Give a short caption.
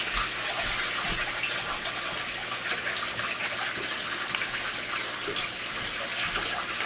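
Water pouring steadily from a hose into an aquarium and splashing at the surface as the tank is refilled during a water change.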